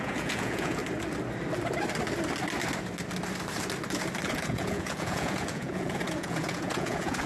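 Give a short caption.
A flock of Pakistani high-flyer pigeons cooing steadily in a loft, with many short clicks and wing flutters among them.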